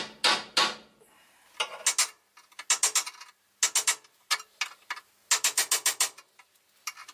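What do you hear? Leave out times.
Ball-pein hammer tapping a centre punch, metal on metal, to peen over the cut-off end of a bolt in a pillar drill's metal cowling. A few single taps come first.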